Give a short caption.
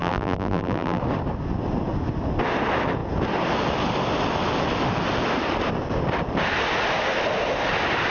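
Airflow rushing over a camera mounted on a Grob G-103 glider's wing in flight: a loud, steady wind noise on the microphone, with no engine. Its hiss thins and comes back several times as the airflow changes.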